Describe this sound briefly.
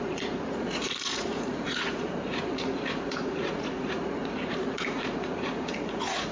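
Close-up chewing and crunching of a spicy squid and green mango salad with fresh lettuce, in short irregular bites.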